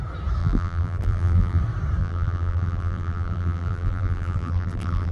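A large flock of crows cawing all at once in a dense, unbroken chorus, over a steady low rumble.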